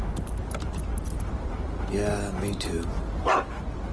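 A dog vocalizing over a steady low rumble: a short pitched sound about two seconds in, then a single loud bark near the end.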